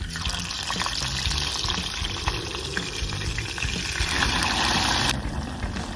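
Peeled garlic cloves frying in hot olive oil, an even sizzle that cuts off suddenly near the end.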